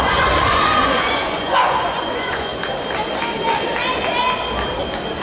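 Busy sports-hall ambience: many voices calling and shouting at once, with a thin steady high-pitched tone coming in about halfway through.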